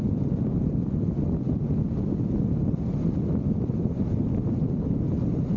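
Wind buffeting the microphone in a steady low rumble while riding a Vespa GTV 300 scooter.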